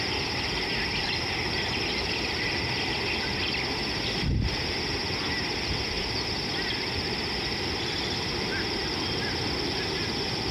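Outdoor savanna ambience: a steady high insect drone over a noisy background, with faint bird chirps in the second half. About four seconds in, a brief low thump, like a gust of wind on the microphone, is the loudest sound.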